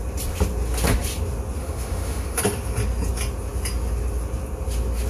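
Steady low hum with a few faint knocks and clicks of kitchen doors being opened and closed.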